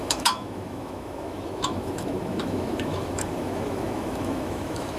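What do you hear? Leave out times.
Scattered small metallic clicks and taps as a replacement carburetor, its gasket and mounting bolts are handled and fitted onto a Tecumseh 3.5 hp small engine.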